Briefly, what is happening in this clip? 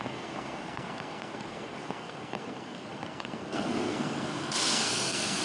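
Traffic on rain-flooded streets.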